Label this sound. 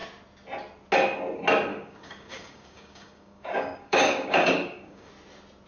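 chain puller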